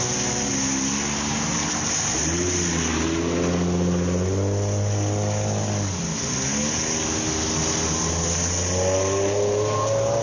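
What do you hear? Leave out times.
Several modified cars driving through a wet intersection one after another, their engines rising and falling in pitch as each pulls away and revs. A steady hiss of tyres on the wet road and rain runs underneath.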